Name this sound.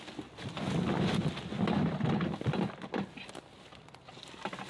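wood chipper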